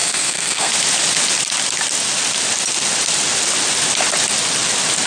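Water dripping: a dozen or so irregular, scattered drips and small splashes over a steady hiss.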